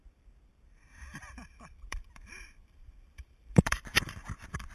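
Knocks and rubbing right on a wearable action camera as it is handled, loud and irregular, ending abruptly when recording stops. Before that, a faint voice and a few light clicks.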